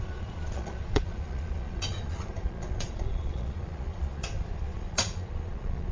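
A flat metal spatula scraping and clinking against a metal kadai while stirring grated bottle gourd frying in ghee. There are about six sharp clinks over a steady low hum.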